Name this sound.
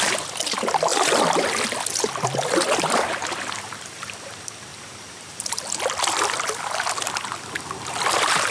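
kayak paddle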